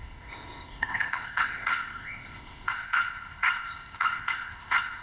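Wild turkey calling: a quick string of sharp, clipped notes a little over half a second in, then after a short pause a longer run of about eight sharp notes, roughly three a second.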